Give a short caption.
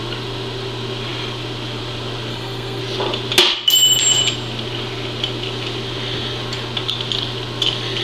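Metal tools and parts being handled.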